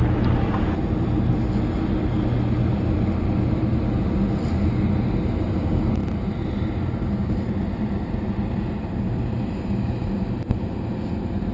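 Steady low drone of the Mesabi Miner's diesel engines heard across the water as the thousand-foot laker sails away, easing slightly in loudness about halfway through.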